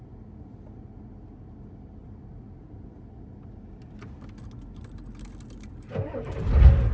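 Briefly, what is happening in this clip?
A few clicks.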